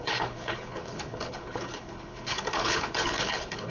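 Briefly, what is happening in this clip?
A cardboard mouse box and its plastic inner packaging being handled and pulled apart: rustling with scattered clicks and knocks.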